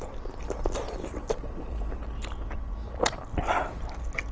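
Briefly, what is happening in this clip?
Chewing and crunching of crispy fried chilies and chaoshou wontons: many small crisp crunches.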